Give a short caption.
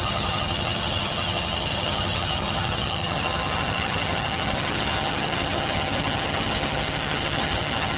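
Sawmill saw running steadily: a loud, continuous mechanical noise with a high hiss that swells and drops a few times.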